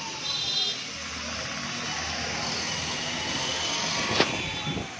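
A vehicle engine runs steadily, with one sharp click about four and a half seconds in.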